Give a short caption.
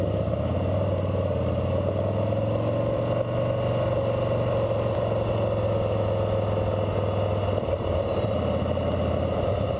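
Harley-Davidson Fat Boy Lo V-twin engine running under the rider at low parade speed, its pitch rising and falling as the bike accelerates and shifts.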